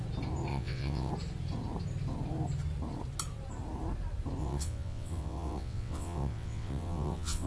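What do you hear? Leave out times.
Crested fantail pigeons cooing.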